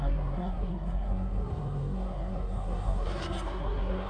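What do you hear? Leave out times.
Bucket truck's engine running steadily, a low even hum, with a few sharp clicks and knocks of handling in the fiberglass bucket.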